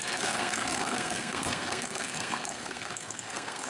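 Quarter-inch steel balls rolling and clicking along the 3D-printed plastic tracks of a small marble machine, a rapid, irregular patter of small metallic clicks and rattles.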